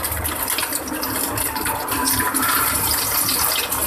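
Chicken stick kebabs frying in hot oil in a pan: a low, steady sizzling hiss with a few small crackles.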